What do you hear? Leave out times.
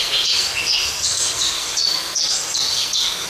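Several songbirds singing and chirping at once in a dense spring chorus of overlapping trills and twitters.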